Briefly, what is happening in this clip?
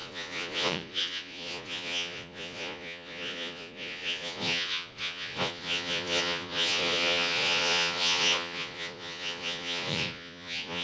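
Radio-controlled monster truck running and jumping on a dirt course: its motor whines up and down in pitch as it revs and its tyres scrabble on the dirt. Several sharp knocks of the truck landing and hitting ramps are spread through it.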